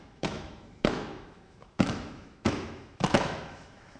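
A rhythmic run of sharp, loud body-percussion hits (stamps, claps or slaps) by performers doing a routine in unison, each ringing out in a large hall. There are about six hits, half a second to a second apart, and the last two come close together.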